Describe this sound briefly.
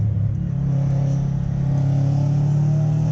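Subaru WRX STI's turbocharged flat-four engine heard from inside the cabin while driving, its pitch climbing as it pulls through each gear and dropping at the gear changes, the clearest one late on.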